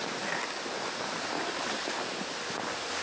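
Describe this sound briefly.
Plastic sled sliding and scraping over snow as it is towed, a steady hiss broken by irregular crunches, likely including footsteps of the person pulling it.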